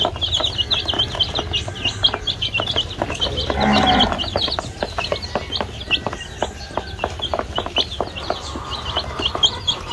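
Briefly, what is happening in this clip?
A brood of baby chicks peeping continuously in short, high chirps while they peck feed from a plastic basin, with many light taps of beaks on the plastic.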